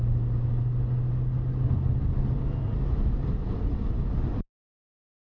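Audi A4 1.8T's turbocharged four-cylinder and aftermarket B&B exhaust heard from the cabin, running under boost with a steady drone. About three seconds in the drone drops away as the throttle closes and the engine goes back to vacuum. The sound cuts off abruptly near the end.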